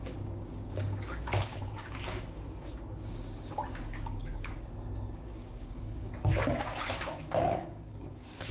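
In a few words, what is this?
water tap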